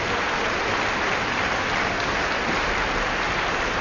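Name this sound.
audience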